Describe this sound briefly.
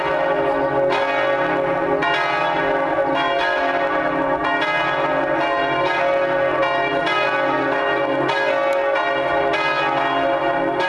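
Three Cornille-Havard church bells swinging together in full peal, their strokes overlapping in a steady, continuous ringing.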